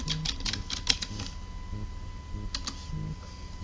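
Typing on a computer keyboard: a quick run of keystrokes for about a second and a half, then a single keystroke a little later.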